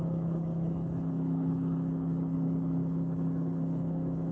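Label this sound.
boat engine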